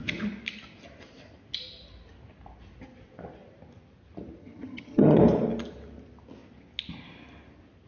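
Small clicks, taps and mouth sounds of a person eating and drinking from a metal cup, with one louder sudden sound about five seconds in that fades over a second.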